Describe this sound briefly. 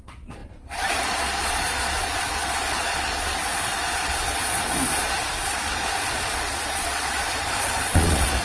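Cordless drill running, turning a belt-and-pulley reduction of about 9 or 10 to 1 that winds the head of a Rong Fu RF30 round-column mill-drill down its column.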